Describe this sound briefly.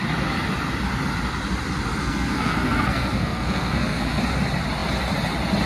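Vande Bharat Express electric train passing close at speed.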